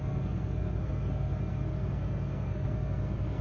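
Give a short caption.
Bucket truck's engine running steadily.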